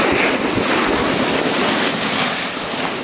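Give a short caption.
Wind rushing over the microphone of a camera carried down a ski slope, with a surging hiss of edges scraping across packed snow on the turns.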